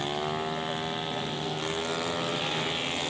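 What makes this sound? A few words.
motorcycle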